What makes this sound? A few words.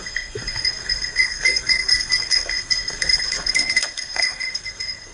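dog bell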